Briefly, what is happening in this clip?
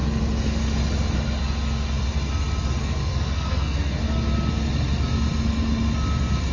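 Heavy diesel earthmoving machinery (dump trucks and a bulldozer) running with a steady low engine rumble.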